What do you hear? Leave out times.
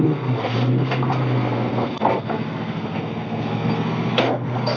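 Tow truck's engine running as it pulls away, its note rising and falling, with a few short knocks.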